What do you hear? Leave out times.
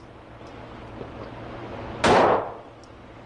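Three pistol shots from a Sig Sauer P365 subcompact pistol.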